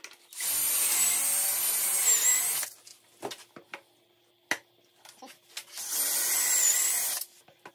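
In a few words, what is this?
drill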